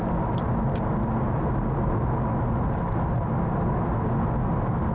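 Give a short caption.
Steady road and engine rumble inside a car cruising on a highway, with a faint steady whine.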